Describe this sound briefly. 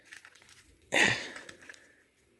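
Small plastic clicks and ticks of fingers working at the battery cover of a BlackBerry Curve 8330 phone, trying to pry it off.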